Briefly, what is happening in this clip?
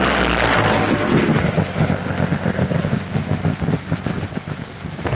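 Spitfire flying past on an old film soundtrack, heard through a loudspeaker in a room.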